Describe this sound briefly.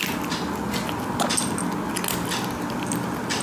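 Domestic calico cat eating dry kibble: irregular crunches as it bites and chews the pellets.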